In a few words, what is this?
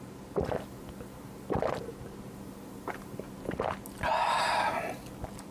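drinking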